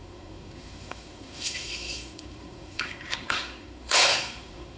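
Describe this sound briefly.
Small plastic makeup compacts handled and opened, giving sharp clicks and snaps between short spells of scraping and rustling.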